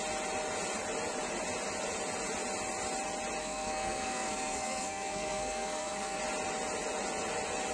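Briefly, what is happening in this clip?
Parkside PBTS 370 B2 belt and disc sander running steadily on its 370 W induction motor while a strip of wood is held against the moving sanding belt.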